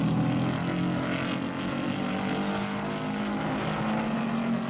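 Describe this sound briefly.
Several race pickup trucks running at racing speed, their engines overlapping, the sound swelling and fading as the pack goes round the oval.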